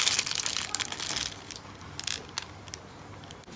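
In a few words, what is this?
paper wrapper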